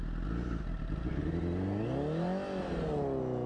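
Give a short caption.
Honda CBR1000RR inline-four engine revved while the sportbike is stuck in snow.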